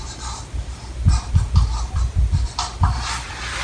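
Dry-erase marker writing on a whiteboard: a series of short, faint strokes as a word is written out.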